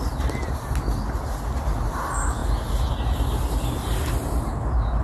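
Outdoor woodland ambience: a few faint bird chirps over a steady low rumble.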